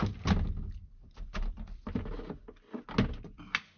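Heavy Interstate lead-acid marine battery being handled in a boat's battery compartment: a series of dull knocks and thunks as it is lifted and set against the compartment.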